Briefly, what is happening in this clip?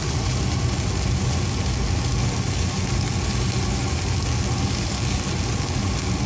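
A steady low mechanical hum with a hiss, like a fan or motor running.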